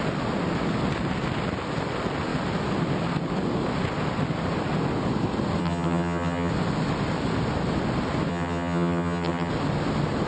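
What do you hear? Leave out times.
Steady, loud rush of wind buffeting the microphone of a wing-mounted GoPro as a tandem hang glider flies through the air.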